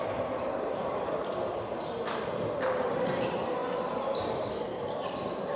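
Volleyball play in a gymnasium: sneakers squeaking in short chirps on the hardwood floor and a couple of sharp ball smacks over a steady hum. The hall is echoey, with faint voices murmuring.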